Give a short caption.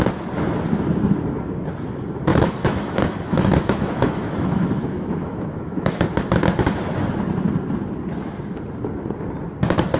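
Aerial fireworks bursting.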